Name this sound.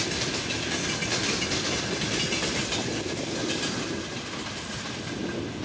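freight train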